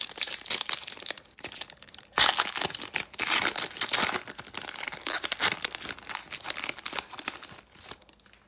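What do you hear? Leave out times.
Foil trading-card pack wrapper being torn open and crinkled by hand.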